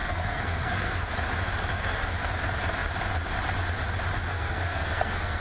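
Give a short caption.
Mil Mi-24 helicopter in flight, heard from a camera mounted on its airframe: the twin Isotov TV3-117 turboshaft engines and the rotor make a loud, unchanging drone with a deep low hum and a steady higher whine.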